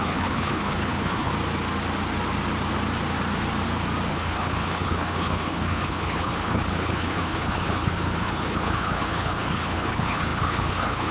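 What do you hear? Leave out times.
Large wire-guarded exhaust fan running steadily with a constant hum and rush of air.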